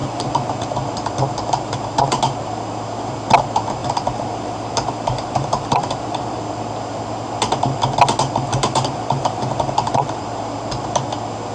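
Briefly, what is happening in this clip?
Computer keyboard typing: irregular runs of key clicks with short pauses between them, over a steady low hum.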